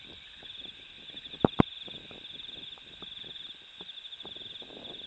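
Steady, high-pitched pulsing trill of a night chorus of calling insects. Two sharp clicks close together just before two seconds in.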